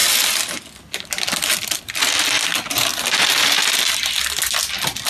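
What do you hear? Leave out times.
Clear plastic Lego parts bags crinkling as they are handled, with small plastic Lego bricks clattering onto the table as they are tipped out.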